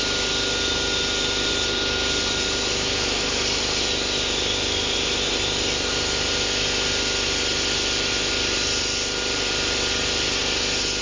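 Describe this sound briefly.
Hypertherm 65 plasma cutter on a CNC table cutting steel sheet: a steady loud hiss of the arc and air, with a faint high whine that slowly wavers in pitch over a steady machine hum.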